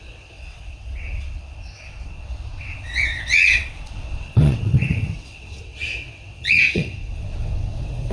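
A bird chirping, a loud call about three and a half seconds in and another near seven seconds, over a faint steady high tone. Between them, at about four and a half seconds, comes a sharp wooden knock as the glued timber pieces of the bee box are pushed together, followed by a few lighter knocks.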